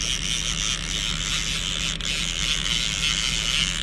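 Fishing reel being cranked steadily, its gears giving a continuous whirring rattle as line is wound in. A steady low motor hum runs underneath.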